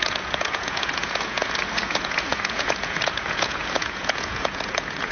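Audience applauding, with separate hand claps standing out in a steady patter.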